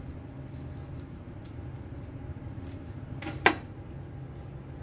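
One sharp clink of a stainless steel mixing bowl being handled, about three and a half seconds in, over a steady low hum with a few faint small clicks.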